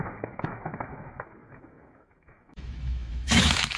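Eggshells cracking and popping under a slowly rolling car tyre, a quick run of snaps that dies away about two seconds in. Near the end comes a louder crunch of something brittle crushed under another tyre, over a low rumble.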